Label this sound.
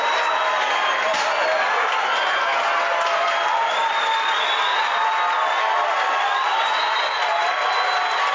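crowd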